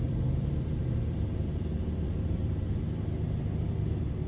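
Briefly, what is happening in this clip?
A car's engine and tyre noise, heard from inside the cabin. It is quieter while the car slows for a roundabout.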